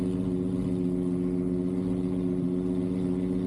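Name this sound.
car engine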